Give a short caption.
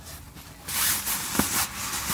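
Rustling and crinkling of a stiff sheet being unfolded and shaken out by hand.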